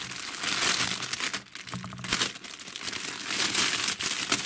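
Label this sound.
plastic bag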